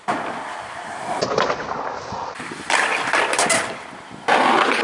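Skateboard wheels rolling on concrete, broken by about five sharp clacks and slaps of the board and a skater hitting the ground on bailed street tricks.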